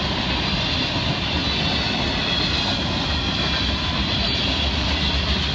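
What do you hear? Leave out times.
Mixed freight cars (autoracks, tank cars and boxcars) of a freight train rolling past close by: a steady, loud rumble of wheels on rail.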